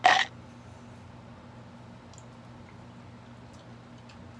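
Soft chocolate chip cookies being bitten into and chewed: one short loud burst about a quarter second in, then faint chewing clicks.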